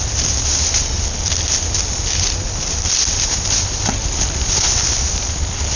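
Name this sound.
insects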